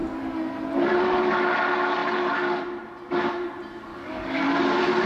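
Train whistle blowing a chord of several notes at once: one long blast, a short break a little after two and a half seconds in, then another long blast.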